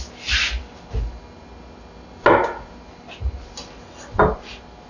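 Chef's knife cutting through a log of potato gnocchi dough and striking the wooden table twice, about two seconds apart, the first knock the louder. A brief scrape near the start and soft low thumps of hands working the dough on the table.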